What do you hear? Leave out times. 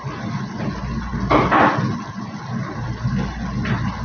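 Tomato sauce with minced chicken simmering in a wok: a steady bubbling hiss over a low hum, broken by occasional short pops.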